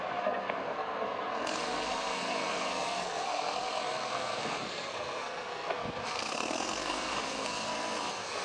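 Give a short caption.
Case 780B backhoe loader's diesel engine revving up and down again and again as the machine drives and works its front loader bucket, with a few sharp clanks.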